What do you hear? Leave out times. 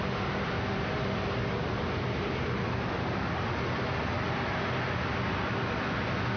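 Grain dryer plant machinery running: a loud, steady mechanical noise with an even low hum underneath, unchanging throughout.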